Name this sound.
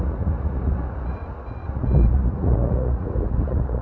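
transmitter alarm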